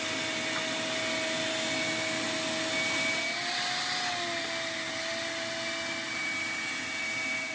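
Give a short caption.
Shop vacuum running with a steady whine, sucking up aluminium drill shavings from the floor.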